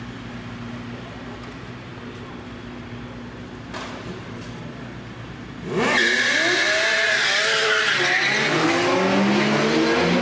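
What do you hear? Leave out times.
Sport motorcycle engines idling with a steady low hum.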